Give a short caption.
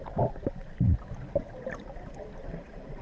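Underwater sound of scuba divers' exhaled air bubbles rising past the microphone.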